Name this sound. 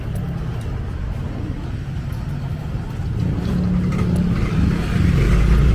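vehicle engine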